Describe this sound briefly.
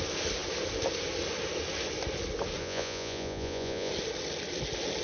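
Chicken stir-frying in a carbon-steel wok over a high-power outdoor wok burner: steady sizzling, with the metal Chinese ladle scraping and clacking against the wok many times as the food is tossed.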